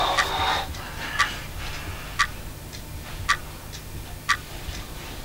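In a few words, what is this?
clock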